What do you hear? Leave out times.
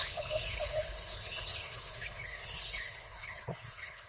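Wild birds calling and chirping in riverside bush over a steady high insect drone.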